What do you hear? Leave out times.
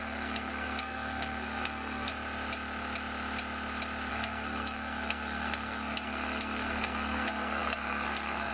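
Circa-1975 Mamod Minor 2 toy steam engine running, rebuilt with machined bearings, driving a lineshaft and small workshop models through belts and pulleys.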